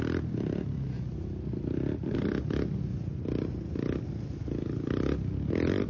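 Several sport ATV and dirt bike engines running together, with repeated short revs as the riders blip the throttles.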